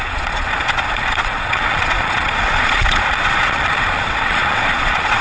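Steady wind rush and road rumble from a bicycle being ridden along tarmac, picked up by a handlebar-mounted camera, with one low bump about two and a half seconds in.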